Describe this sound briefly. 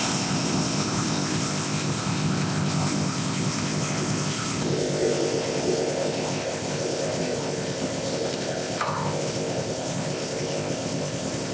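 Electric countertop blender running steadily, puréeing chunks of boiled cassava.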